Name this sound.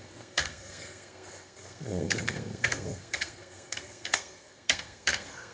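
computer keyboard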